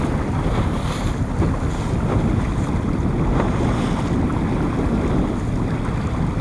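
Wind buffeting the microphone on a small open boat at sea, with water slapping against the hull; a steady, even rumbling noise.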